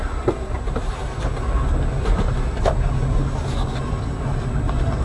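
Car interior noise while driving: a steady low rumble of engine and tyres on the road, with a few light knocks and rattles.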